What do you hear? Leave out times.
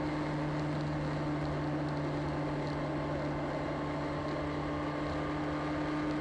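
Motorcycle engine holding a steady note at motorway cruising speed, with wind and road noise over it.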